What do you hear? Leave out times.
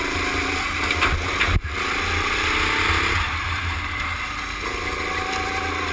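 Rental go-kart engine heard onboard from the driver's helmet camera, rising in pitch as it accelerates along each straight and falling away when the driver lifts off for the corners, over and over.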